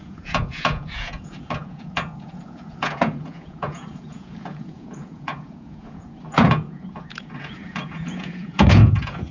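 Scattered knocks and clicks from a weathered deer skull and antlers being handled and bumped on a pickup's bed and metal toolbox. A few louder thunks come past the middle and near the end.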